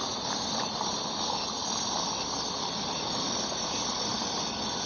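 Chorus of cicadas: a steady, dense, high-pitched buzz.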